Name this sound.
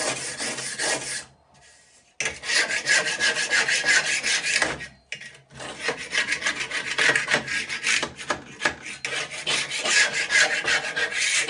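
wire brush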